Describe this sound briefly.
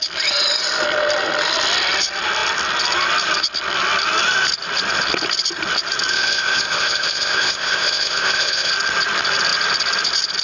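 Onboard sound of a radio-controlled crawler driving over rough dirt: the motor and gears whine, rising and falling in pitch with the throttle, over a constant rattle of the chassis and camera mount.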